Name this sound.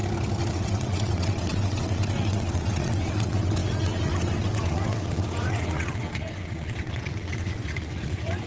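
race car engine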